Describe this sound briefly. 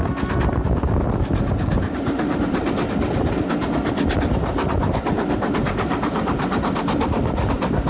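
Steam-hauled passenger train running along the track, heard from a carriage window: a steady rumble and rattle of the carriage wheels on the rails.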